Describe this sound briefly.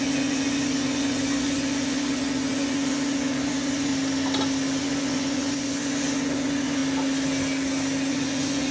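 Steady whir and hiss of an electric air blower running.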